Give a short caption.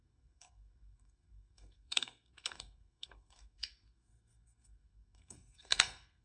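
Irregular light clicks and taps of small plastic LEGO pieces being handled and pressed together.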